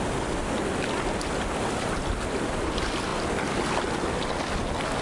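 Wind blowing across the microphone: a steady, deep rushing noise with no break.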